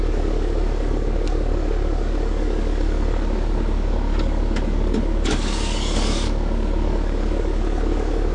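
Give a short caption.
Outdoor AC condenser unit running with a steady hum from its fan and compressor.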